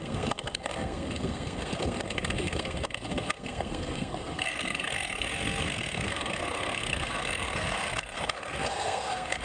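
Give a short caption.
Mountain bike riding down dry dirt singletrack, heard from a camera mounted on the bike: wind rushing over the microphone and tyres rolling on dirt and gravel, with frequent knocks and rattles from the bike over bumps.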